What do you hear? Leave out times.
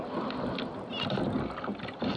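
Water sloshing and lapping against a small sailboat's hull as it drifts slowly, with sharp knocks and rattles from the boat's fittings and rigging several times.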